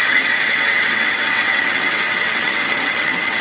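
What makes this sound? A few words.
lathe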